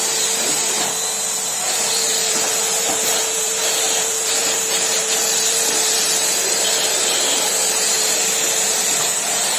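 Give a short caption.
Numatic Henry cylinder vacuum cleaner running steadily, a constant hum over the rush of suction as its wand is pushed over carpet, with a few short knocks scattered through.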